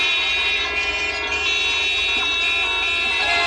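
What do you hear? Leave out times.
A long line of stopped cars honking their horns together, several held horns of different pitches overlapping without a break: a traffic jam of impatient drivers.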